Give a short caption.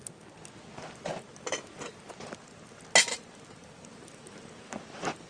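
Metal cooking pot and lid clinking and knocking against a steel grill grate over a campfire as a gloved hand handles them.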